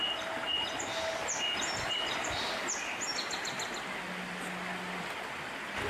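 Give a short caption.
Shallow stream rippling over rocks, a steady rush of water.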